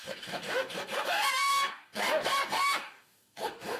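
Finger belt sander run in three short bursts. Each time its whine rises in pitch as it spools up, holds steady, then cuts off, as the narrow belt sands into a tight corner of the body panel.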